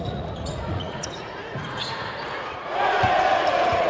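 Game sound of a basketball game in an arena: the ball bouncing on the hardwood court, with voices in the hall. The sound grows louder about two and a half seconds in.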